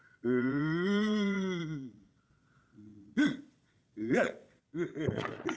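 A man's voice holding one long drawn-out call that rises and falls in pitch, then three short hiccups about a second apart.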